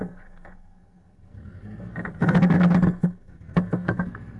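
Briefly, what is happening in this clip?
Subaru Forester S/tb's turbocharged flat-four engine running as the car crawls over rough grassy ground on mud tyres.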